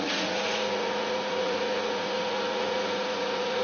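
Steady mechanical hum with a constant whine over a hiss, broken by a brief knock about a third of a second in.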